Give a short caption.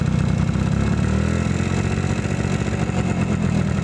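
Tuned two-stroke Vespa engine with a debaffled stock exhaust, idling steadily.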